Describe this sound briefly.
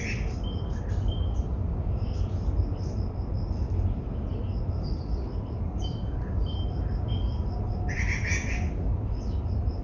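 Several small birds chirping and calling.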